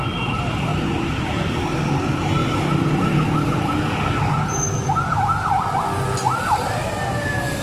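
Steady low traffic rumble with a warbling, siren-like tone wavering up and down above it, and a slow downward-sliding tone near the end.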